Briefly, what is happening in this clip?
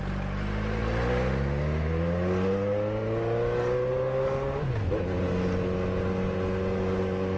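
Suzuki Bandit 1250S inline-four engine heard from on board while riding.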